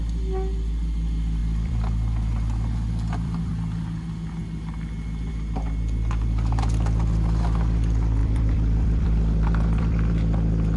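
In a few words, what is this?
car engine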